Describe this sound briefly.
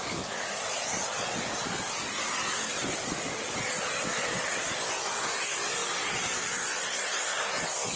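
Honeywell Garrett turboprop engine of a de Havilland Turbo Otter running up, its high turbine whine rising steadily in pitch as the power comes up and the sound grows louder.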